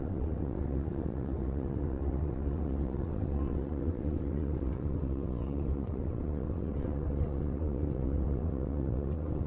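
Steady roar of airflow and engines inside the economy cabin of an Airbus A320neo in flight, heavy in the low range, with a faint steady hum.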